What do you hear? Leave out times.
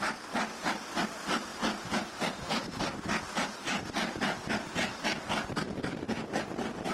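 BR Standard Class 4 2-6-4 tank locomotive 80079 pulling away under steam.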